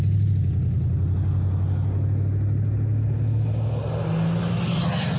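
A large engine running steadily with a deep hum, joined about three and a half to four and a half seconds in by a rising, rushing hiss.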